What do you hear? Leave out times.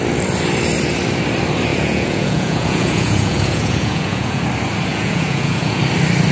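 Steady road traffic passing close by, mostly motorcycles and cars with trucks among them.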